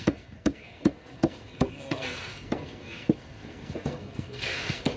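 Large curved knife chopping tuna on a wooden board: a quick run of sharp chops about three a second, then slower, lighter strokes.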